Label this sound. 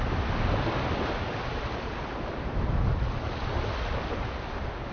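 ocean waves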